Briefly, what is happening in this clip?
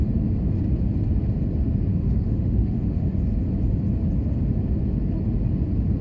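Steady low roar of an Airbus A320's jet engines and rushing airflow heard inside the passenger cabin, the aircraft on approach for landing.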